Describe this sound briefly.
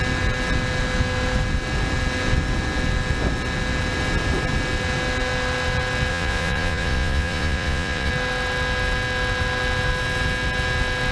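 Onboard audio of an FPV model aircraft in flight.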